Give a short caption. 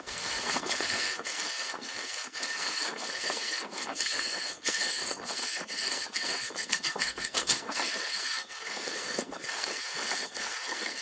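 A turning tool cutting into wood spinning on a wood lathe: a dense, hissing scrape full of rapid ticks.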